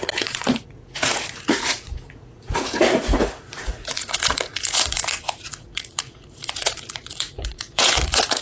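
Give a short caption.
Trading card packaging being handled.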